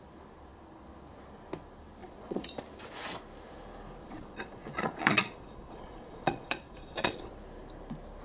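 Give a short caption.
Aluminium DRO scale and bracket being handled and fitted against a mini mill's metal table.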